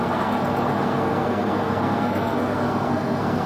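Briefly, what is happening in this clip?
Metal lathe running, with a tap in a tailstock collet chuck cutting a thread into a spinning aluminium-alloy bar; a steady machine hum.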